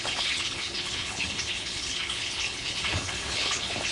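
Broth sloshing and dripping in a steel pot as a thin piece of injera is dipped in just long enough to moisten it, with small splashy ticks over a steady wet hiss.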